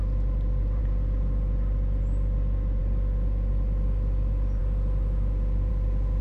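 Steady low hum with faint steady higher tones, unchanging throughout, with no distinct events.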